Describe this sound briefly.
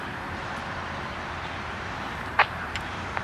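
Steady hum of distant road traffic.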